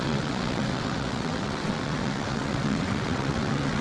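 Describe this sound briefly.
Steady wash of ocean surf breaking along the beach.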